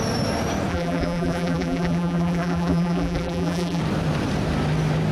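A PCC streetcar passing close by on its rails, running with a loud, steady rumble and a few brief high squeals. A steady low hum joins about one and a half seconds in.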